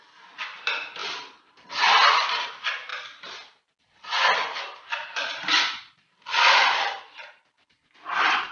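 Filling knife scraping filler across a plaster wall in a series of separate strokes, each a short rasp lasting up to about two seconds, with silent pauses between them.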